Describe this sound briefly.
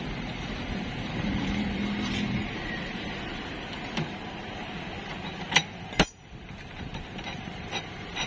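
TVS Jupiter 125 scooter engine running with the CVT cover off, the belt drive exposed.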